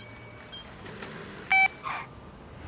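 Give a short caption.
British telephone ringing tone heard in the earpiece of a call being placed.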